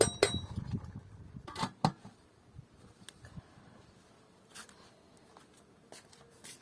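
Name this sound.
cooking pot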